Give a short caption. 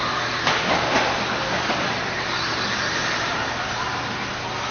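Electric stock-class RC buggies racing on an indoor dirt track: a mix of motor whine and tyres scrabbling over dirt, echoing in the hall.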